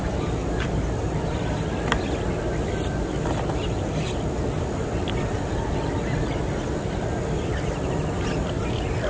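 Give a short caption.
Open-field ambience.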